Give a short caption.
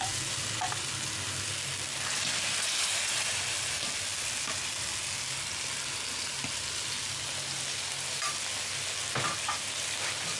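Chicken and vegetable stir-fry sizzling steadily in a steel wok over a charcoal fire, swelling to a louder hiss a few times. Now and then the metal wok shovel clicks and scrapes against the pan.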